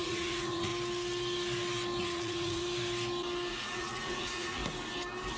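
Vacuum cleaner running, its hose nozzle sucking dust and straw off a tractor cab's floor mat and seat: a steady whine over rushing air, its pitch shifting slightly a little under four seconds in.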